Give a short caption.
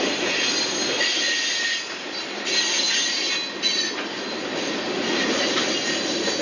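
Union Pacific mixed freight train's cars rolling past close by. Tank cars and covered hoppers clatter and click over the rail joints.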